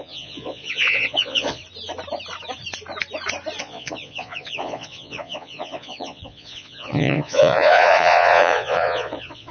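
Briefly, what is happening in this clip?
Young samurai-breed chickens clucking, with frequent small knocks and rustles as a bird is handled.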